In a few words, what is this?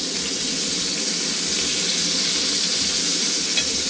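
frying food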